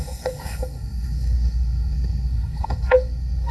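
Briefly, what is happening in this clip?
Water buffalo cropping grass.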